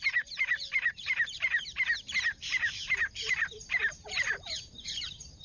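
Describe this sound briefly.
Grey francolin (teetar) calling. A few sharp single calls come first.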